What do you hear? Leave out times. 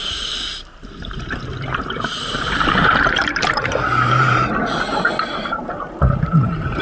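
Scuba diver breathing through a regulator underwater.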